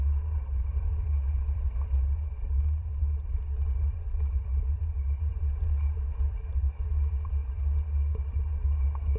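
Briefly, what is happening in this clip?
Steady low rumble of wind and ride vibration on a GoPro Hero 4's microphone as a mountain bike rolls down a flagstone-paved path, with a few faint clicks from the bike.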